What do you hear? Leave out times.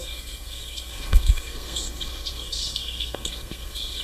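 Hands handling small objects.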